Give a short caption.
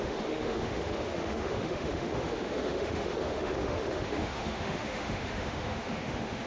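Steady wash of ocean surf on the beach, with wind rumbling on the microphone.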